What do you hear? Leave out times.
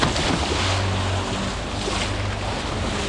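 Wind buffeting the microphone on a boat in rough sea, over the wash of water and a steady low motor hum.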